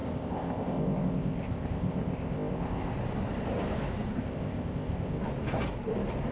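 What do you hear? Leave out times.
Steady running rumble of an SNCF Z 5600 double-deck electric train heard from inside the passenger coach, with a few sharp clicks.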